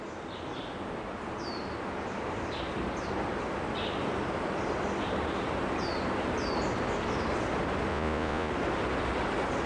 100台灣台北市中正區汀州路三段230巷18弄2號 - 風吹落葉
寶藏巖下停車場草地
風吹落葉
post by YiChin